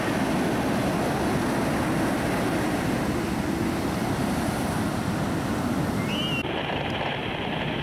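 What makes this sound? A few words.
ocean surf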